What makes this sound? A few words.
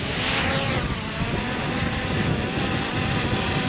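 drone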